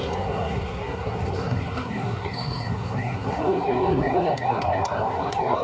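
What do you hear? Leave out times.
Street siren: long wailing tones that slowly fall in pitch.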